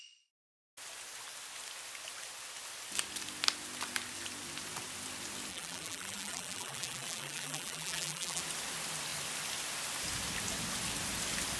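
Steady rain hissing evenly, starting about half a second in, with a few sharp drops or splashes about two and a half to three and a half seconds in, and turning heavier near the end.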